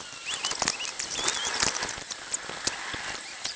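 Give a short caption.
Handling noise on a small camera's microphone: scattered clicks and rustles, with a few short, faint high chirps among them.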